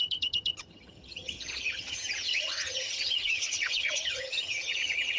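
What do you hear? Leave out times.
A chorus of many small birds chirping and calling over one another.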